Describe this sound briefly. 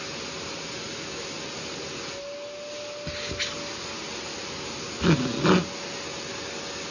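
Vacuum cleaner running steadily, a constant whine over its rushing air.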